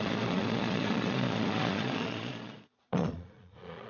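Drill press running, its bit drilling screw holes through a thick block of HDPE plastic, the sound trailing off about three-quarters of the way through. After a short break, a single sharp knock that dies away quickly.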